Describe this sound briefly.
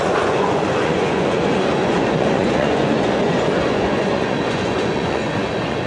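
Freight cars of a long mixed freight train rolling past close by: a steady, loud rumble and clatter of steel wheels over the rails, with a faint steady high squeal on top.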